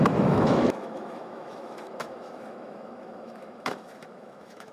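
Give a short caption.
Skateboard riding: wheels rolling over concrete and ramps, broken by sharp clacks of the board popping, landing and slapping down.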